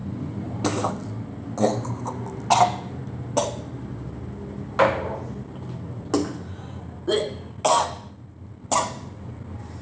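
A man coughing harshly about nine times, short single coughs roughly a second apart, after a mouthful of a homemade spicy-sweet sauce and noodle mix.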